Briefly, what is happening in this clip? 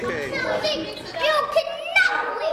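A group of young children talking and calling out over one another, high voices overlapping without a break.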